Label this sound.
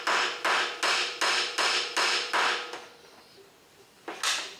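hammer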